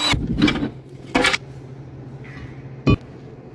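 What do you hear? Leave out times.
Garage wheel work on a minivan.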